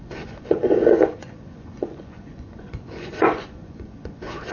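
Chef's knife slicing a peeled cucumber into rounds on a wooden cutting board: slow, separate knocks of the blade reaching the board, a quick cluster about a second in and single sharper ones, the loudest near the end.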